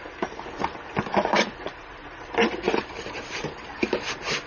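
Cardboard packaging being handled: irregular rustles, scrapes and light knocks as the box and its flaps are moved and tipped, with plastic packaging crinkling. The busiest handling comes about one and a half seconds in, again near three seconds and toward the end.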